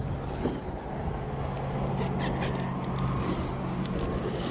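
A steady low engine hum over a noisy outdoor wash, with a few faint clicks about halfway through.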